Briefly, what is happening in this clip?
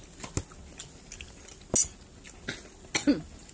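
Eating at the table: quiet chewing and hands working rice on banana leaves.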